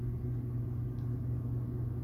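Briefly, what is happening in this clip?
A steady low electrical or mechanical hum with no speech, unchanging throughout.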